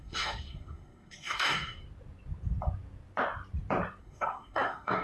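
Kitchen knife slicing shallots on a cutting board by hand: an even run of sharp chopping strokes, about three a second, starting about halfway through. Before it, one louder, sharp sound about one and a half seconds in.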